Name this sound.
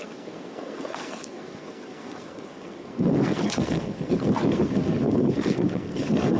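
footsteps in water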